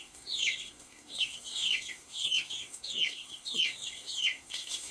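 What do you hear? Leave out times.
A brood of young chicks and ducklings peeping without pause.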